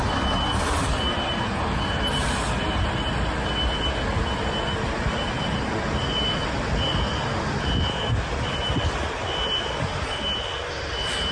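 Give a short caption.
Vehicle reversing alarm sounding a steady series of short high beeps, over a low rumble of traffic with a few louder knocks.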